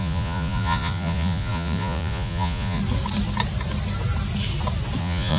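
Outdoor forest ambience: a steady low rumble with scattered faint clicks and brief high chirps.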